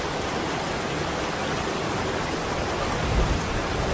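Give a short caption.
Steady rush of falling water from a waterfall, an even roar without pauses.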